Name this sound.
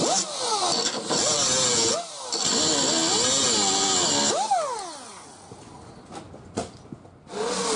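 hammer, grinder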